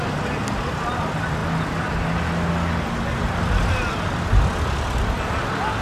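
Outdoor ambience of a steady low motor hum, like road traffic, with faint distant shouts from the pitch and a single faint sharp click about half a second in.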